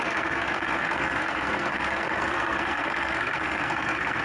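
Massey Ferguson 5245 DI tractor's three-cylinder diesel engine just after starting: a loud start-up rev that drops within the first moment to a steady idle.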